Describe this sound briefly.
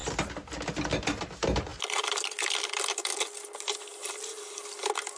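Dishes being washed by hand in a stainless steel sink: plates, cups and utensils clink and knock against each other and the basin, with tap water running.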